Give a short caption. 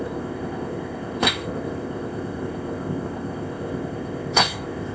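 Hammer blows on a steel anvil while forging a hot nail: about eight single sharp strikes spread out, each with a brief metallic ring, over a steady rushing background noise.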